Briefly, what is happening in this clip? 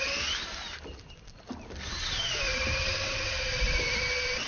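Cordless drill boring a bolt hole through a wooden dock piling.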